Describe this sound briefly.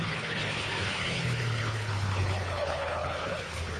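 Cars lapping a race circuit, their engines revving up through the gears, the pitch climbing and dropping back at each shift, over and over as cars come by. Tyres squeal at times.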